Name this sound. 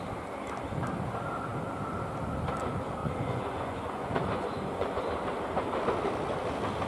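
train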